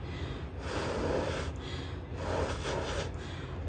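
A person blowing long breaths through pursed lips onto a strip false eyelash to make the freshly applied lash glue tacky faster. A few soft rushes of air.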